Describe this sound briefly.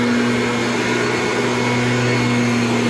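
Small gasoline engine running steadily at a fixed speed.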